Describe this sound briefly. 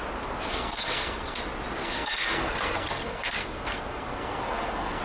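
Metal cooking tools clinking and scraping on a hotteok griddle, with scattered sharp clicks over steady street-market background noise.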